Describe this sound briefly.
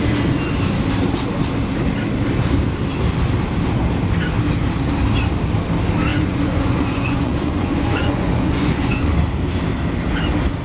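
Loud, steady rumble of a double-stack intermodal freight train's well cars rolling past, steel wheels on rail, with scattered clicks as the wheels cross rail joints.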